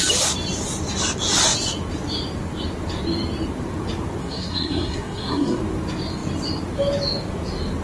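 A spiral-bound sketchbook shifted on a tabletop: a short rustling scrape of paper and card, and a second, softer one about a second later. After that it is near silence, with only faint, scattered high chirps.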